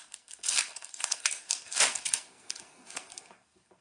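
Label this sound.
card pack wrapper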